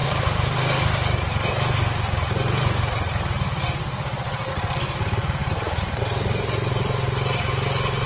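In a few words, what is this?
motorcycle engine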